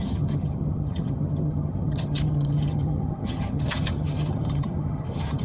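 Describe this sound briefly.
Cardboard crinkling, creaking and clicking as a hand-made cardboard pistol prop is handled and flexed.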